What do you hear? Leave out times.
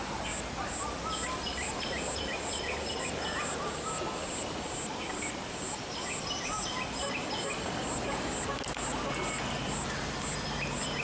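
Outdoor insect and bird ambience.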